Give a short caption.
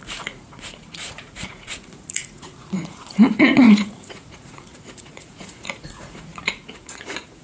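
Close-miked chewing of a soft doughnut: quiet, wet mouth clicks and chews throughout.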